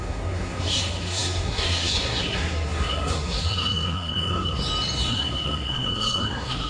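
BYD electric garbage truck running with a low steady hum. A steady high whine of two pitches joins about two and a half seconds in, with a few short clatters before it.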